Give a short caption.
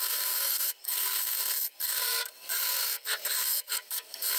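Bowl gouge cutting the inside of a spalted maple and mahogany bowl spinning on a lathe.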